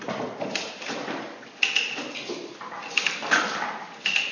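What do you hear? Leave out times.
Steel pipe and metal threading tools clinking together.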